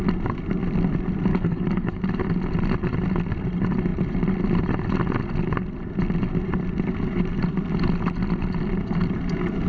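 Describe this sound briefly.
Steady low rushing noise of wind over a GoPro microphone and mountain-bike tyres rolling on a dirt-and-gravel towpath while riding.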